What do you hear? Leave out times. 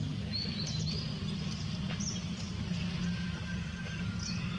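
Outdoor ambience: a steady low rumble with scattered short, high chirps of small birds.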